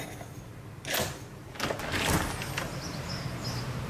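A front door being unlocked and opened: one sharp click of the lock about a second in, then quieter handle and door sounds as it swings open.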